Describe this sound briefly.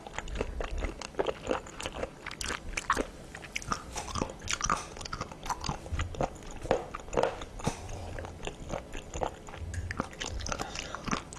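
Close-miked chewing of raw abalone: a dense, irregular run of crunching clicks and mouth sounds as the firm flesh is chewed.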